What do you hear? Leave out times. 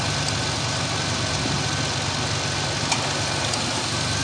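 2002 Ford Ranger engine idling steadily under the hood.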